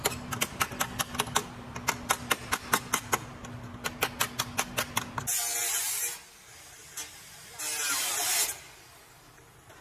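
Rapid hammer blows on a car's steel body panel, about five a second, with a steady low hum beneath, for the first five seconds or so. Then an angle grinder cuts sheet steel in two short bursts, each under a second.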